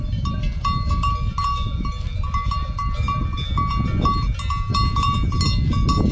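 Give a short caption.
A cowbell ringing over and over with one clear note as a cow grazes, over short tearing and chewing clicks of grass being cropped. A strong steady low rumble runs underneath.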